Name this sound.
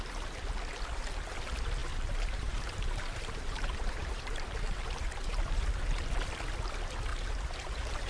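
waterfall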